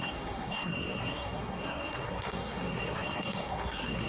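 An anaesthesia patient monitor beeps about once a second with the pulse, over a steady low hum of operating-room equipment. Two sharp clicks of steel surgical instruments come about a second apart near the middle.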